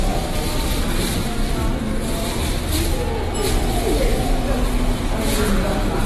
Taoyuan Station, 桃園市 Taiwan - At the station platform
At the station platform, Station broadcast message sound, Luggage, lunar New Year, birds sound
Binaural recordings, Sony PCM D100+ Soundman OKM II